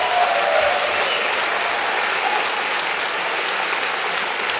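A large audience applauding steadily at the end of a talk.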